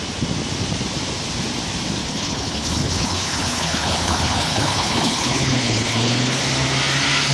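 Road traffic on wet asphalt: a steady hiss of tyres on the wet road, with a vehicle engine's hum coming in about halfway through and growing louder toward the end.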